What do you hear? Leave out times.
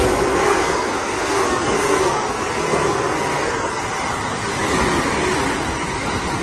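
JR West electric commuter train running through the station along the platform.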